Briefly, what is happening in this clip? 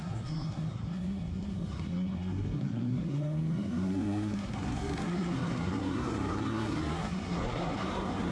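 A road vehicle's engine under way.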